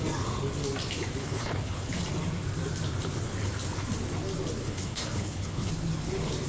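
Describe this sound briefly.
Water running from the spouts of a stone wall fountain into its basin: a steady soft trickle with small drips and splashes throughout.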